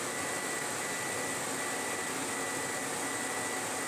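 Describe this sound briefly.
CO2 laser engraving machine at work, its head moving over a board sheet: a steady rushing noise with a thin, steady high whine.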